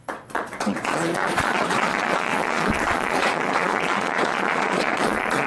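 A small audience applauding: the clapping starts a moment in, builds within about a second, and carries on steadily.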